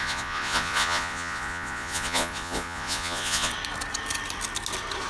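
Scattered small clicks and light rustling of plastic toy packaging being handled and picked at by hand.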